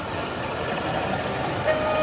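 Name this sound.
model locomotive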